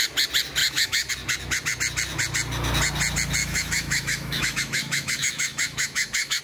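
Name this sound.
songbird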